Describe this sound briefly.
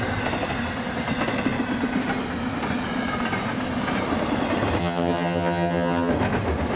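Double-stack intermodal freight train's well cars rolling steadily past on the rails.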